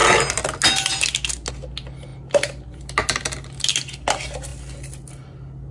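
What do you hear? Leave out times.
Measuring spoons and small containers clinking and rattling while red pepper flakes are measured out.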